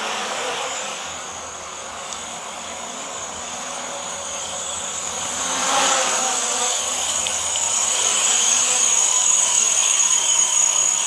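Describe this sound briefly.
Small homebuilt quadcopter's electric motors and propellers buzzing with a high whine, growing louder as it approaches.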